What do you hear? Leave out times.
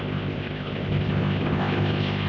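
YF-16 prototype's Pratt & Whitney F100 jet engine running while the fighter taxis.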